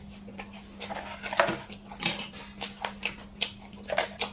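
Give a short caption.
Close-miked eating sounds: chewing and mouth smacking with many sharp wet clicks at an irregular pace, over a steady low hum.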